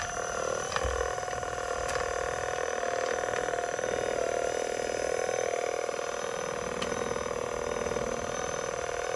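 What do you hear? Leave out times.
Handheld percussion massage gun running against a cat's fur, its motor giving a steady hum that wobbles slightly in pitch now and then.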